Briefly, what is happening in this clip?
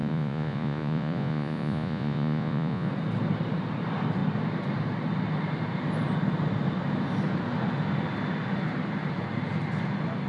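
Steady running noise of an E2 series Shinkansen train, heard from inside the passenger car: a low, even rumble with faint steady high tones above it.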